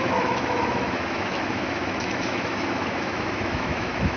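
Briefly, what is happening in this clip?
Chewing and biting on a chicken leg piece, heard as scattered small clicks and smacks over a steady hiss of background noise.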